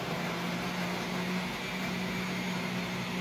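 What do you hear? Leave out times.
Countertop blender running steadily, its motor whirring as it purées peeled tangerines into juice.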